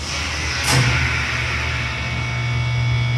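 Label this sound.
elevator pump motor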